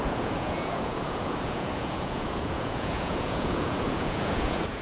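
Small waves washing onto a sandy beach, a steady rush of surf, with wind buffeting the microphone. The sound dips slightly about four and a half seconds in.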